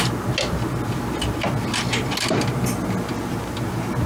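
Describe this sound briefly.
Light, scattered clicks and taps from hand-soldering a resistor's leads on a vintage amp's circuit board, the soldering iron and solder wire working at the joints.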